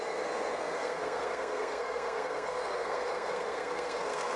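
Ruwac single-venturi, compressed-air-powered explosion-proof industrial vacuum running at full suction, its 2-inch hose and wand sucking up fine bentonite powder: a loud, steady rush of air.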